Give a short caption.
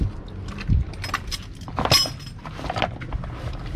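Diving gear being handled in a sailboat's cockpit: scattered knocks, clicks and rustles.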